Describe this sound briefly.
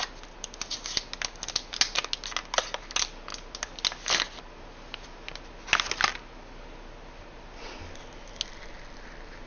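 Close-up eating and wrapper sounds: chewing a bite of chocolate bar, and the foil and plastic wrapper crinkling as it is peeled back, in clusters of sharp crackles.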